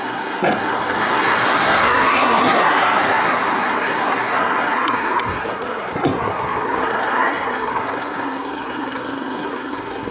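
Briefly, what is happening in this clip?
Isuzu D-Max diesel engine idling steadily, with several sharp clicks and knocks.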